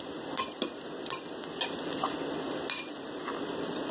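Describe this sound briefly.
Metal spoon stirring thick glitter slime in a glass bowl, knocking against the glass in sharp, irregular clinks.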